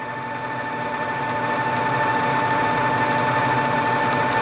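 Bridgeport vertical milling machine running, its variable-speed head in low speed with a steady whine, while the ProtoTrak two-axis servo drives feed the table in X and Y together along a circular-pocket path. The sound swells over the first couple of seconds, then holds steady.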